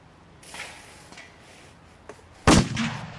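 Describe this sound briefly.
Several soft, brief rustling sounds.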